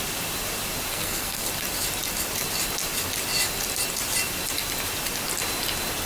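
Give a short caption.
A cat licking and chewing food off a plate.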